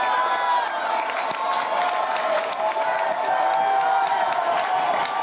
Tempest Bar "SF" - Giants Win Pennant!!
fun crowd, raining, hot inside, iphone